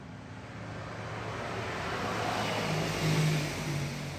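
A motor vehicle's engine and tyre noise swelling as it approaches, loudest a little past the middle, then easing slightly, as of a vehicle passing by on the road.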